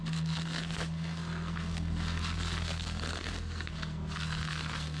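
Plastic bubble wrap crinkling and crackling as it is pulled off and handled, with many small sharp crackles throughout. A steady low hum runs underneath.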